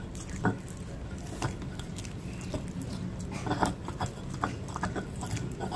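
Peanut sauce being ground and mashed by hand in a mortar with a pestle: irregular wet knocks, scrapes and squelches, with a few sharper knocks about three and a half seconds in.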